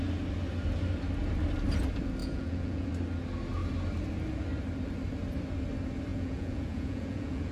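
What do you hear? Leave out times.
Caterpillar 320D excavator's diesel engine running steadily while the machine digs and swings buckets of soil, heard from inside the cab.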